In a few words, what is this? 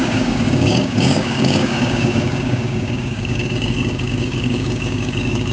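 car engine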